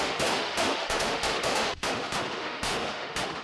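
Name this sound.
rifle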